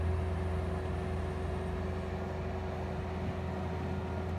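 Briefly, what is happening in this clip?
Bobcat T190 compact track loader's diesel engine running steadily as the machine works and drives.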